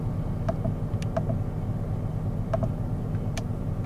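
Steady low hum of a 2008 Mercedes C300's engine idling, heard inside the cabin, with a few faint clicks scattered through it.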